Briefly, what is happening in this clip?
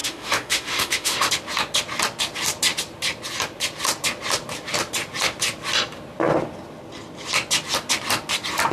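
A deck of tarot cards being shuffled by hand.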